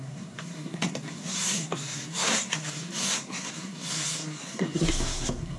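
Long-handled scrub brush scrubbing the oily bottom of a boat's bilge: a run of swishing strokes, roughly one a second, with a few sharp knocks.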